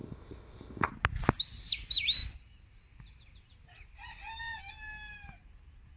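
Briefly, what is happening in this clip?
Shepherd's whistle commands directing a working sheepdog.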